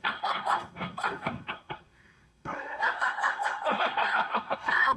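Two bouts of rapid, high-pitched laughter, one about half a second in and a longer one from about two and a half seconds in, which cuts off suddenly near the end.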